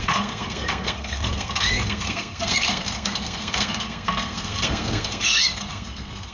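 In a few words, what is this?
canary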